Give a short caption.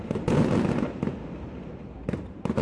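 Fireworks display going off.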